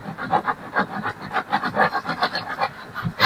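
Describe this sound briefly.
Coarse sandpaper scraping back and forth over a plastic blow mold in quick short strokes, smoothing down a freshly welded crack.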